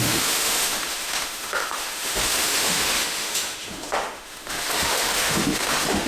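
Clear plastic packaging wrap crinkling and rustling as it is handled and pulled from a cardboard box, in several spells with brief pauses between them.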